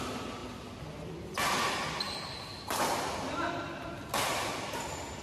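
Badminton rackets striking a shuttlecock in a doubles rally: five sharp hits roughly a second and a half apart, each ringing out briefly in the large hall.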